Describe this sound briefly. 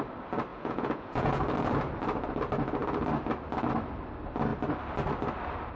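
Fireworks display.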